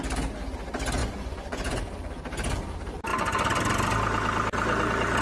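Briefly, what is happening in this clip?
Tractor engine sound, running steadily with its pitch stepping up and down.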